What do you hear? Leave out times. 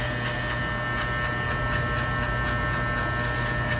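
Corded electric hair clippers running with a steady hum as they cut a man's hair.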